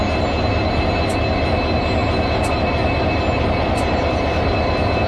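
WDP4D diesel-electric locomotive's 16-cylinder two-stroke EMD 710 engine running steadily at close range: a deep, even rumble with a thin steady whine on top.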